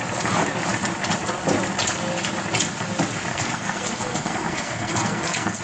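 Minced beef sizzling and crackling in a cast-iron skillet, a steady hiss with many scattered sharp pops and ticks.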